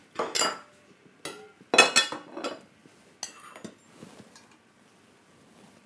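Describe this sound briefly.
Wooden spoon knocking and scraping against a stainless-steel pot while stirring stiff pounded yam, in irregular strokes.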